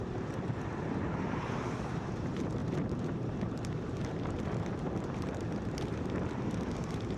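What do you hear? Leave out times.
Wind buffeting an action camera's microphone with steady road noise while riding a road bike at speed.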